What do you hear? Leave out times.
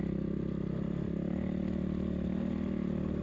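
Enduro motorcycle engine running under load, its revs rising and falling with the throttle.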